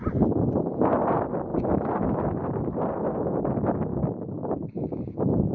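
Burro braying: a short wavering note, then a long pulsing call lasting about four seconds.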